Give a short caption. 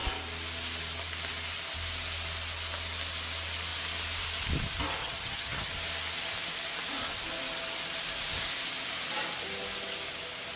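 Bacon sizzling on a cast iron flat top griddle, a steady hiss of frying fat.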